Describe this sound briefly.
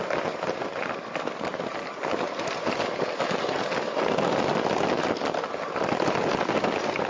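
Lego passenger train running along plastic Lego track: a dense crackling clatter of its wheels and motor.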